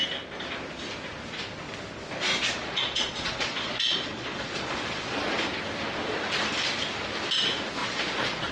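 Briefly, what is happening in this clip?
Irregular metallic clinks, knocks and scrapes as a long steel rod is handled and fitted into mounts on a steel frame's top crossbar, with dozens of separate strikes, some ringing briefly.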